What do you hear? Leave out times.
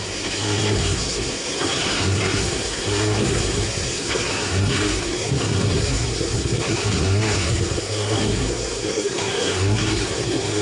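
Cab sounds of the 1920 Haine-Saint-Pierre steam locomotive.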